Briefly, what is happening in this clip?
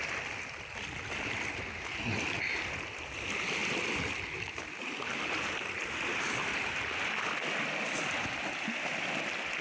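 Small wind-driven waves on a lake lapping and splashing against a pebbly, rocky shore: a continuous wash of water that swells and eases, with a few brief louder splashes.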